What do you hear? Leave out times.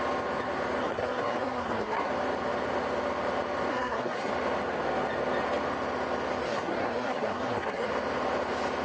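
Heavy construction machinery for horizontal auger boring running steadily: an even engine-and-hydraulics drone with several steady whining tones.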